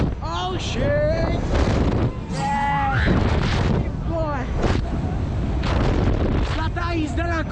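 Riders screaming and shouting on a swinging thrill ride, with one long held scream about two and a half seconds in. Heavy wind rumble on the microphone runs underneath as the ride swings through its arc.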